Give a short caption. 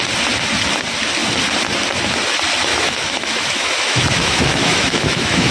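Heavy rain pouring down steadily.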